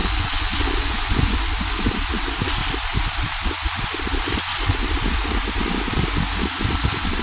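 Steady, muffled low rumble of a Cessna 172S's engine and propeller as heard in the cockpit during a roll down the runway.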